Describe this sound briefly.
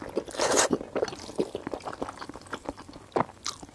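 A person slurping and chewing oily Nanchang mixed rice noodles in irregular wet bursts.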